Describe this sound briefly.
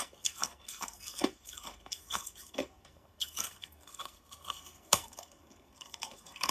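Close-up crunching of thin shards of balloon-frozen ice being bitten and chewed: runs of sharp, crackling crunches with short pauses between mouthfuls.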